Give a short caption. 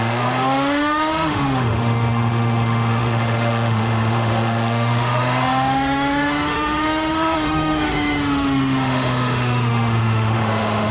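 Racing motorcycle engine heard from on board at speed on a track, its pitch climbing under acceleration and sagging as the rider slows for corners, with sudden drops in pitch at the gear changes.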